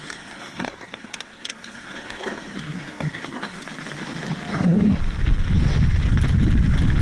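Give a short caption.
Helmet-camera ride sound of a Santa Cruz Bronson mountain bike descending rocky singletrack.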